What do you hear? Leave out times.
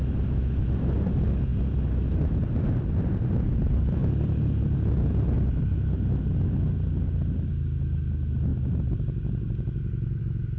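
Motorcycle engine running steadily under way, with wind buffeting the on-board camera's microphone in short gusts.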